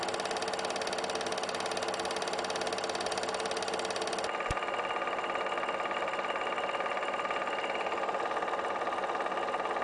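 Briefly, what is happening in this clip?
Steady, even running of a small motor-driven machine, a constant mechanical hum.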